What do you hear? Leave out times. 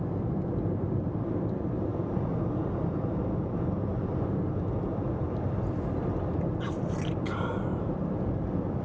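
Steady rumble of a car driving on a paved road: engine, tyre and wind noise at an even level.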